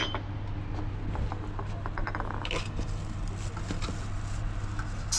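Scattered light metallic clinks and clatter, like dishes and utensils being handled, over a steady low hum.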